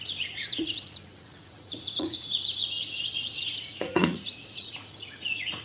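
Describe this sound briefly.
Small birds chirping and trilling in quick, high phrases over the cooking.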